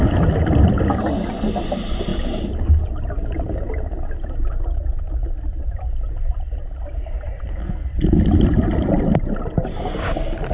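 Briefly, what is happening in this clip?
Scuba diver breathing through a regulator underwater.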